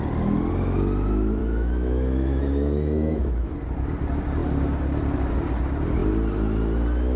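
Kawasaki Z900's inline-four engine pulling up through the revs. It drops back sharply about three and a half seconds in, then climbs again.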